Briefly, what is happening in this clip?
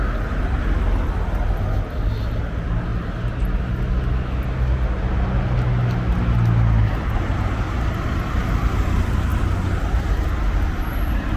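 Road traffic on a city street.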